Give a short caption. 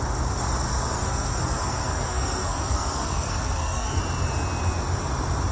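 Steady high chirring of crickets.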